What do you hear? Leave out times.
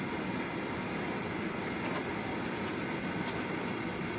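Steady mechanical hum and rumble of a parked airliner heard from inside the cabin.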